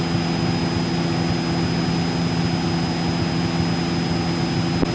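Cessna 172 Skyhawk's engine and propeller droning steadily in the climb after takeoff. A thin steady high whine sits over it, and there is a single click about five seconds in.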